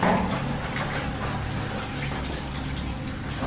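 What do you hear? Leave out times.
Footsteps splashing through shallow water in a concrete drainage pipe, echoing, over a low steady rumble.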